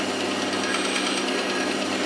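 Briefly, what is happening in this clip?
Bandsaw running with a 3/8-inch blade.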